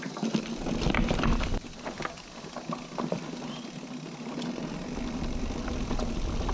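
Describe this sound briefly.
Mountain bike riding along a dirt singletrack: steady rolling and rattling noise.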